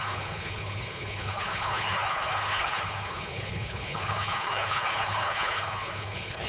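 Dark ambient drone: a dense wall of hissing, rumbling noise that rises and falls in waves every few seconds, over a low hum that pulses about twice a second.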